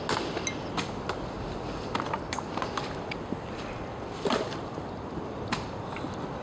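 Scattered light clinks and ticks of a metal bucket and its handle, with footsteps rustling in dry fallen leaves; one longer rustle about four and a half seconds in.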